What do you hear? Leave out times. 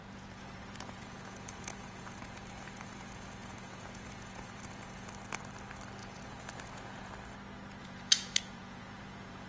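A steady low hum with faint scattered ticks.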